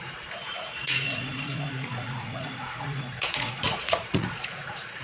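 Clicks and light clatter of a small circuit board and metal side cutters being handled and set down on a workbench: one sharp click about a second in, then a quick run of clicks near the middle. A low hum comes and goes behind them.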